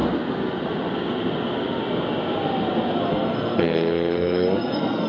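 JR Central 313-series electric train running slowly past the platform, its wheels and motors giving a steady rumble. A whine falls gently in pitch around the middle, and a short pitched tone sounds near the end.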